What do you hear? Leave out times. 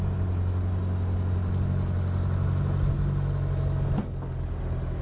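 JCB 1CX compact backhoe loader's Perkins 404D four-cylinder diesel idling steadily.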